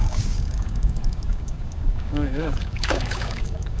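Steady low rumble of wind buffeting the microphone on an open boat. Near the end a hooked redfish splashes briefly at the surface beside the boat.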